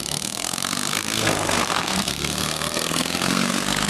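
Chang Jiang 750 motorcycle's flat-twin boxer engine accelerating away, its pitch rising, with a break about one and a half seconds in before it climbs again.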